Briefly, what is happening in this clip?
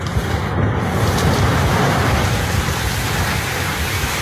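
A mass of heavy snow sliding off a corrugated metal roof and tumbling to the ground.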